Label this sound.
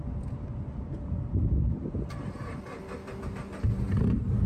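car engine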